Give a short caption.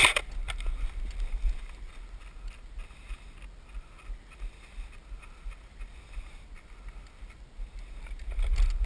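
Electric airsoft rifle firing on full auto.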